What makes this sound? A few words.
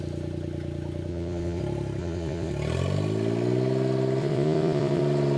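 car engine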